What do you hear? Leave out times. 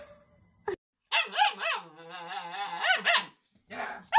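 Husky-type puppy vocalising in a run of high, wavering calls, some long and drawn out like howls, others short yips, broken by brief pauses.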